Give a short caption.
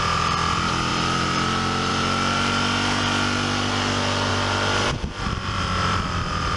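Aprilia Tuono 1000R sport motorcycle's engine running at a steady cruise under wind noise.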